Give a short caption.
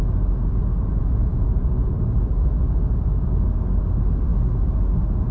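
Steady low rumble of a car cruising at freeway speed: tyre and engine noise that keeps an even level throughout.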